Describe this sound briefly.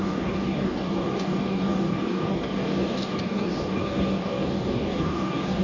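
Steady cabin noise inside a passenger airliner: the rush of engines and air conditioning with a low hum and a thin high whine, and a few faint clicks.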